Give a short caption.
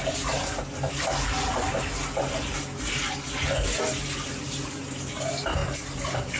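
Irregular clinks and knocks of pots and kitchenware over a steady low hum, with a faint watery sound in the background.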